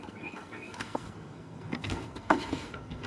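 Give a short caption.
Alaskan Malamute nosing and pawing at a cardboard box, with irregular knocks, scrapes and rustles of cardboard and short snuffling noises as it hunts for a carrot through the holes.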